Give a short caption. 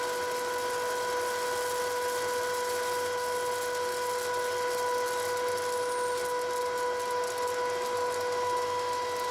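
Vertical double-head hot air popcorn machine running: its blower gives a steady high whine over a rush of air.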